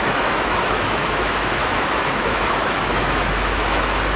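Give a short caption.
River water running over rocks in a steady, even rush.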